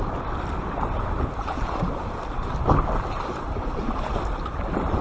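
Paddle strokes of an Aqua Marina Betta inflatable kayak: the blades dip and pull through calm sea water, which washes along the hull, with wind on the microphone. One stroke is a little louder about two and a half seconds in.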